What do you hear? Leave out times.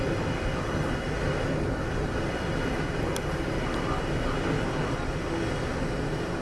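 Train running along the track, heard from the driver's cab: a steady noise of wheels on rails and running gear.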